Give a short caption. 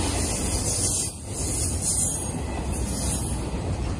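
Intermodal freight train's double-stack well cars rolling past.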